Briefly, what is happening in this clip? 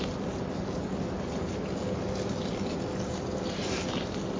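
Hot strike water running steadily from a hot liquor tank's spigot through a vinyl hose into a cooler mash tun of grain, filling it for the mash. A steady low hum sits underneath, with an occasional small click.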